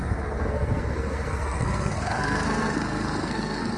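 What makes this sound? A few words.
vehicle engine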